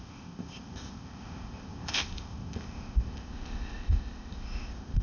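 Soft handling sounds of pastry pinwheels being set down and arranged on a parchment-lined baking tray: a few light clicks and taps, then three short thumps on the table in the second half, the last two the loudest.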